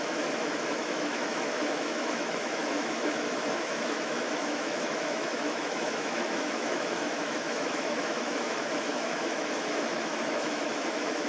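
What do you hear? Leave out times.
Steady, unchanging rushing noise with a faint hum in it, like a fan or air conditioner, with no breaks or separate events.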